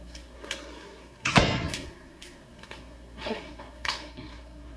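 Snow crab leg shells being cracked by hand and snipped with kitchen scissors: scattered sharp cracks and clicks. One heavy thump about one and a half seconds in is the loudest sound.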